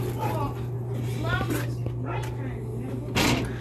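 A truck's carbureted V8 engine idling steadily as a low hum, with a single thump near the end.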